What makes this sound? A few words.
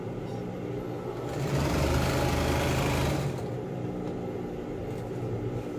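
sewing machine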